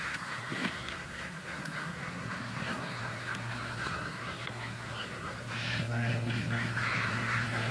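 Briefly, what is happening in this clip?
Waterfowl calling.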